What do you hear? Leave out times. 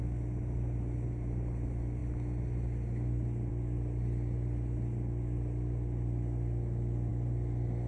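Small motorboat's engine running at a steady cruising speed, a constant even hum that does not change pitch.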